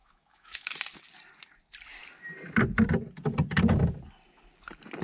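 Handling noise in a boat: a short clicking rattle about half a second in, then a run of heavy thumps and knocks for about two seconds.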